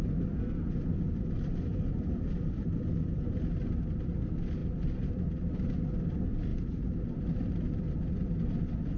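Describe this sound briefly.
Jet airliner cabin noise during takeoff: the engines at takeoff thrust and the roll down the runway make a loud, steady low rumble with a faint constant hum.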